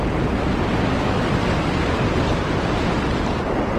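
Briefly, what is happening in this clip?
Whitewater rushing and splashing around a kayak's bow, with wind buffeting the microphone.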